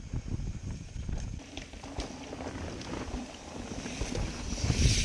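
Mountain bike riding over a rough dirt trail: the jolting rumble and knocks of the ride, with wind on the microphone. About five seconds in, a mountain bike passes close by, its tyres hissing through dirt and dry leaves.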